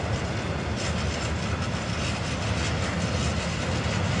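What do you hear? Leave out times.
A long freight train of open wagons rolling past on the rails: a steady rumble of wheels on track.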